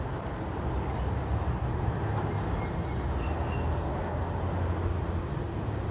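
A steady low rumble of outdoor background noise, with a few faint crunches from a cat chewing dried fish.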